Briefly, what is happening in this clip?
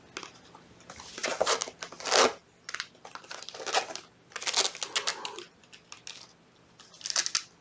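Kittens scrabbling and moving about: irregular scratchy rustles, scrapes and clicks, in uneven flurries.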